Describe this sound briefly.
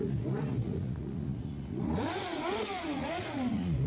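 Motorcycle engines revved repeatedly, the pitch rising and falling with each blip of the throttle.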